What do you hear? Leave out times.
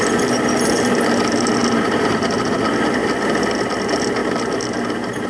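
Motorcycle engine running steadily as the bike rides along, recorded by an onboard camera. The riding footage is played back at double speed.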